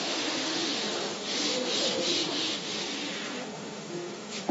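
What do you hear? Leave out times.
A sponge eraser wiping a chalkboard in repeated back-and-forth strokes, a faint scrubbing swish.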